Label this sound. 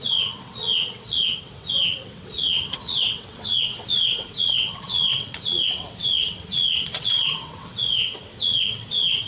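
cat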